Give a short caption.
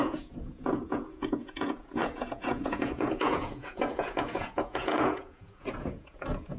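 Irregular small clicks and knocks of a hand screwdriver turning the fixing screws of a plastic light-switch faceplate.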